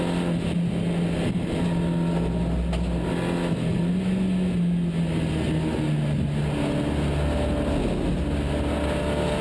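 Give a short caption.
SEAT Leon Supercopa race car's engine, heard from inside the cabin, running hard around the circuit. Its pitch climbs under acceleration and drops sharply at each gear change, several times over.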